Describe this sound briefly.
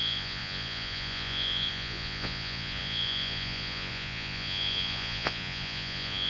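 Outdoor animal ambience.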